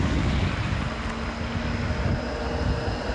Soundscapes > Urban
A tram passing the recorder in a roundabout. The sound of the tram can along with sound of rain be heard. Recorded on a Samsung Galaxy A54 5G. The recording was made during a windy and rainy afternoon in Tampere.